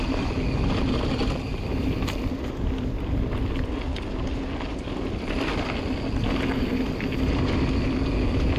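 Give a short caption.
Dartmoor Primal mountain bike rolling down a singletrack trail: wind rushing over the microphone and tyres on dirt, with a steady hum and short clicks and rattles from the bike.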